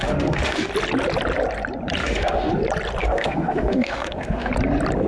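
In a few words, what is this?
water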